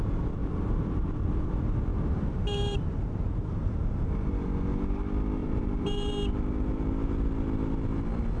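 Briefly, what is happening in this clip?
A road vehicle's engine running with a steady rumble, its pitch rising and falling as it speeds up and slows.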